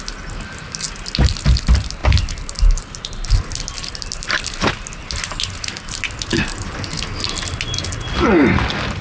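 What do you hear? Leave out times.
RV sewer hose and its plastic fittings being handled: scattered clicks, knocks and rustles as the hose is uncoupled from the trailer's tank outlet and lifted.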